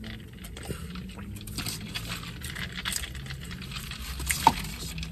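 Steady low hum inside a car's cabin, with faint sips through a straw near the start and one short sharp sound about four and a half seconds in.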